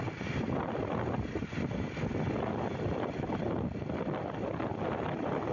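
Wind buffeting the microphone of a moving vehicle, a loud, rough, fluttering rush with the vehicle's running noise underneath.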